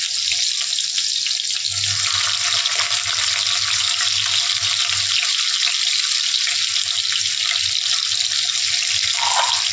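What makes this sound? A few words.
frying oil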